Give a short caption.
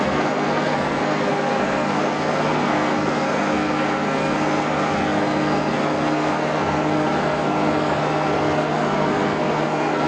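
Borehole drilling rig running.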